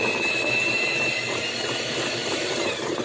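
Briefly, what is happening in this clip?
Electric hand mixer running at medium speed, its beaters whisking egg, sugar and salt in a bowl until the mix foams and turns pale.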